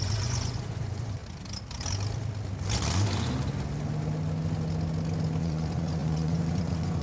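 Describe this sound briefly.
Race car engine idling, heard from the onboard camera.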